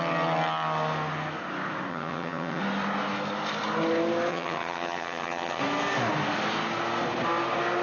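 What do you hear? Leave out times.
Track-day cars, mostly Porsches, driving hard past one after another: engine notes climbing and dropping in pitch through the gear changes, with several cars overlapping.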